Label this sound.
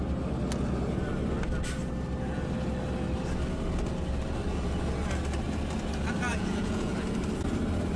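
bus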